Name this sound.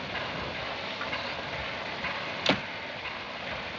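train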